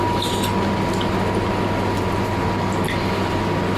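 Soft wet chewing and small mouth clicks of someone eating fried instant noodles with shrimp, with a few faint sharp clicks, over a steady low hum and a faint steady whine.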